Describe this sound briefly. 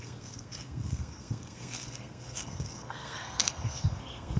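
Footsteps and handling rustle from a hand-held phone as a person walks across a yard.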